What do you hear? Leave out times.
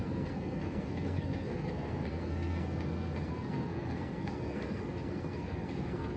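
Kubota DC-105X combine harvester's diesel engine running steadily while cutting rice in a muddy field.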